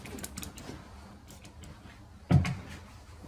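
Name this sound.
keyway broach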